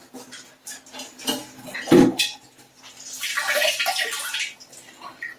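A couple of sharp knocks, then about a second and a half of water splashing and dripping as the last water is sopped out of a drained toilet tank with a rag.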